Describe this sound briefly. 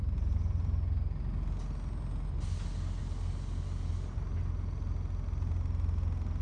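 Scania N270UD Omnidekka double-decker bus heard from the upper deck on the move: its five-cylinder diesel engine drones steadily.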